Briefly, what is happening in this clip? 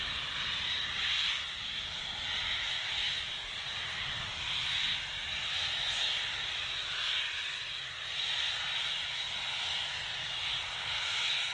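Cessna 560XL Citation XLS's twin Pratt & Whitney Canada PW545 turbofans running at taxi power: a steady high whine over a low rumble.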